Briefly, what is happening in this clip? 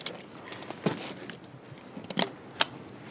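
Scattered sharp metal clicks and clinks of diving gear being fitted: the diver's suit fastenings and a hard-hat diving helmet being lowered onto him. A steady hiss runs underneath.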